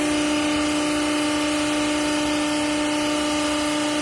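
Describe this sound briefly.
Vertical hydraulic textile baler's electric motor and hydraulic pump running with a steady tone.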